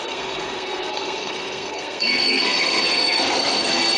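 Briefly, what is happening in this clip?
Garden-scale model train running on its track: a steady hum and rolling noise.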